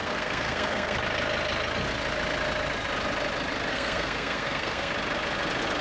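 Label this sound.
car engine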